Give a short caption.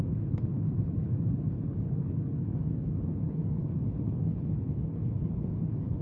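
Steady low rumble of cabin noise inside a Boeing 737-800 on approach with flaps extended: its CFM56-7B jet engines and the airflow over the airframe.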